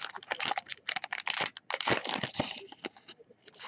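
Foil wrapper of a Panini Spectra football card pack being torn open and crinkled by hand: a quick run of crackling tears, loudest about two seconds in, thinning to a few faint crinkles near the end.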